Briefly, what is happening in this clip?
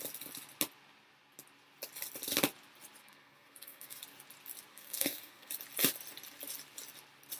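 Grey plastic mailer bag crinkling and rustling as a knife cuts it open and hands pull and tear it apart, with irregular crackles and a few sharp snaps.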